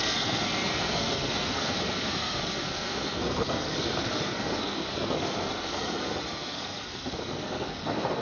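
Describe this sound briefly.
The four turbofan engines of a KLM Boeing 747-400 spool up to takeoff power.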